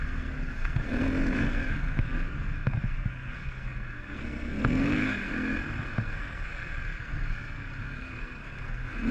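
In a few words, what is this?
motorcycle engine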